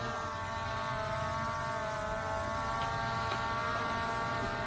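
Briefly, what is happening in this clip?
Skydio 2 quadcopter flying overhead, its propellers making a steady multi-pitched whine that wavers slightly in pitch.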